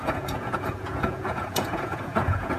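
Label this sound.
motor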